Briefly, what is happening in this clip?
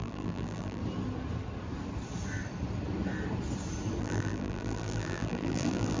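Mumbai suburban EMU local train.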